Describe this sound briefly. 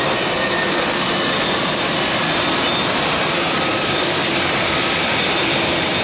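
Jet airliner engines.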